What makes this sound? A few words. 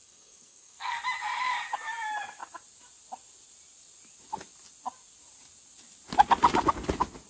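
rooster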